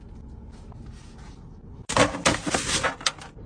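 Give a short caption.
Close-up food-handling sounds: hands scraping and picking food off a metal serving platter, with faint clicks throughout.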